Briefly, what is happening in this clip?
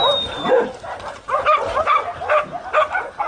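Several dogs barking and yipping in a rapid, overlapping run of short calls, the noise of dogs playing.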